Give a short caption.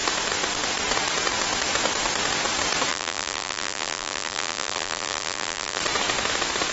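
Steady crackling static hiss, dense with rapid fine clicks and carrying no motor or voice, the empty audio channel of an analog 1.2 GHz FPV video link.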